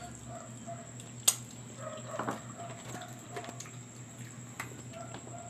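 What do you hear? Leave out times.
A person eating roasted chicken with his hands: chewing and mouth sounds with a few sharp clicks.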